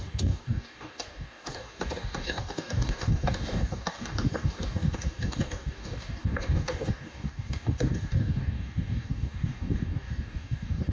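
Typing on a computer keyboard: an irregular run of quick key clicks and thumps.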